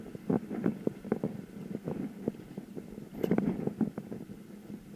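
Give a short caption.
Bicycle riding over an uneven road surface: irregular knocks and rattles over a low rumble.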